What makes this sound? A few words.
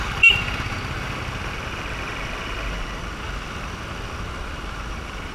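vehicle horn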